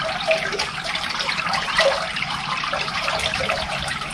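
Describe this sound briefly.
Water trickling steadily as a creek pool drains through an unclogged culvert, with small splashy flickers in the flow.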